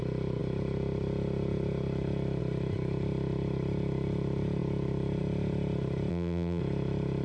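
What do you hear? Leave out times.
MRF 140 RC-Z pit bike's single-cylinder four-stroke engine kick-started for the first time with the choke on.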